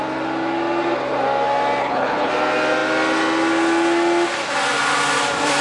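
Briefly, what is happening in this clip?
Honda Civic hill-climb race car in the 1600 cc class accelerating hard uphill.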